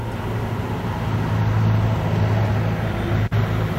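Steady outdoor street background noise with a low hum, heard over a live broadcast link while the line is open and nobody speaks. The sound cuts out briefly about three and a half seconds in.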